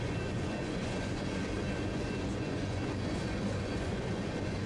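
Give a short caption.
BNSF covered hopper cars of a grain train rolling past close by: a steady rumble and clatter of steel wheels on the rails. A faint, steady high tone sits above it.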